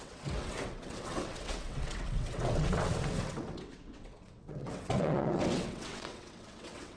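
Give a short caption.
Crinkling and rustling of the plastic bag around a Cisco 2960-XR switch, with the cardboard box scraping, as the switch is lifted out of the box and turned over.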